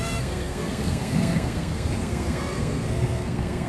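Small brushless racing quadcopter (KingKong Fly Egg 130, 1105 7000KV motors) flying with its motors whining, the pitch swooping up and down as the throttle changes, over a steady low rumble of traffic and wind.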